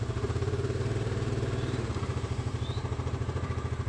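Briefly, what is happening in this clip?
Four-wheeler (ATV) engine running steadily at low speed.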